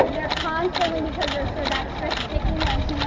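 A person speaking, with a quick, regular clicking of about four clicks a second running underneath.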